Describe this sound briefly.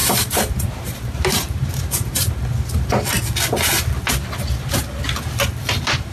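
Corded electric knife running steadily as it cuts through a thick block of upholstery foam.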